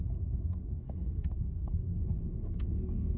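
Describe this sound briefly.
Inside a car's cabin on a wet road: steady low engine and road rumble.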